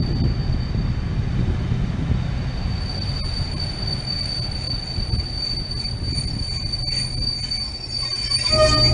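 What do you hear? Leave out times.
Loco-hauled passenger train drawing into a station: a high, steady brake squeal over rumbling wheels, heard from an open coach window.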